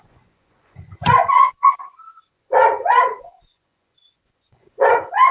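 A dog barking in three pairs of quick barks, about a second and a half apart, heard over a video call.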